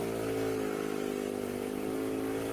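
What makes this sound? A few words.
ATV engine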